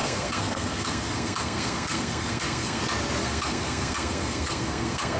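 Steady, even ticking at about two ticks a second, with a low room hum beneath.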